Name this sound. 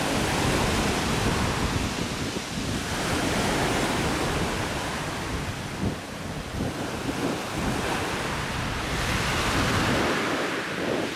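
sea waves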